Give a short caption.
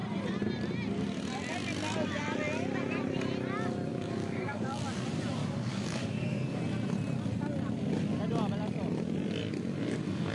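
Small underbone racing motorcycles running on a dirt motocross track, their engines revving up and down, mixed with the constant voices of a crowd of spectators.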